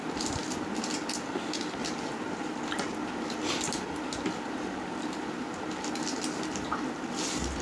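A bare hand mixing and mashing rice on a steel plate: soft wet squishing with scattered light clicks of fingers against the plate.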